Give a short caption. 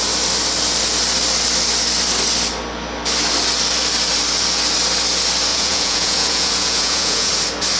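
Gravity-feed paint spray gun hissing as it sprays polyester primer, run at high air pressure for its larger tip.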